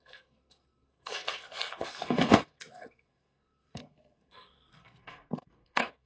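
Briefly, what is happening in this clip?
Handling noise from a clear plastic tackle box of small jig heads: clicks and knocks.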